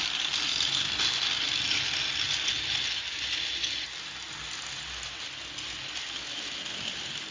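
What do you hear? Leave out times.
Battery-powered toy train's small electric motor and plastic gears whirring as it runs around its track.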